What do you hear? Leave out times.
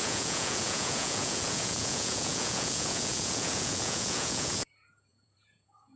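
Pressure cooker whistle: the weighted valve on the lid is venting steam in a loud, steady, shrill hiss, which shows the cooker has come up to pressure.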